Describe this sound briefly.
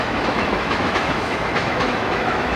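Blue passenger coaches rolling past.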